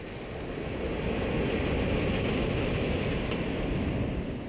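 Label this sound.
wind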